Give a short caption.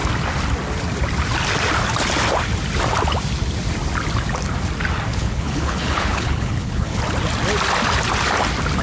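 Small waves lapping and washing on a sandy shore, with wind buffeting the microphone.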